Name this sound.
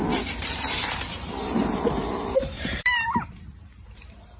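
kitten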